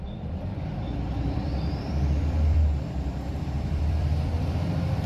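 Scania L94UB bus's rear-mounted five-cylinder diesel engine pulling hard under full throttle, heard from inside the saloon: a loud, deep engine drone that builds for about three seconds, eases off briefly, then pulls on steadily.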